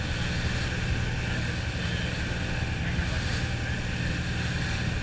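Motorboat running at speed: a steady engine drone with the rushing water of its wake.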